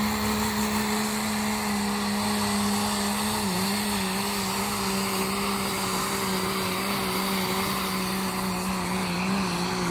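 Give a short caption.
3.0-litre diesel pickup engine at full throttle pulling a weight-transfer sled.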